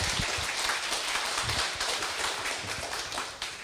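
A roomful of people applauding with many hands clapping at once, steady at first and tapering off near the end.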